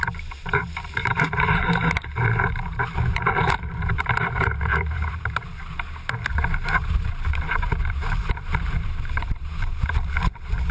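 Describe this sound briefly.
Slalom windsurf board planing fast over choppy water: a steady rush and hiss of water spraying off the hull, with wind rumbling on the microphone.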